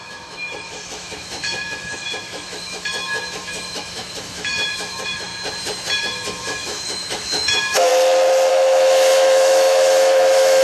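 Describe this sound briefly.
Essex Terminal 9 steam locomotive approaching and passing, its running sound growing louder. Its steam whistle sounds two long blasts.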